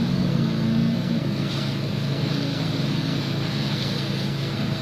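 A small 4x4's engine running steadily at low revs.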